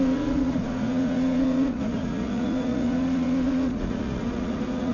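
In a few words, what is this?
rally car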